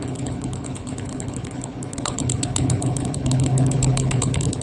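Light plastic clicks from a small Ensoho E116CB wireless mouse being handled and clicked close to the microphone: a few scattered at first, then a rapid run of about ten clicks a second from about one and a half seconds in until near the end.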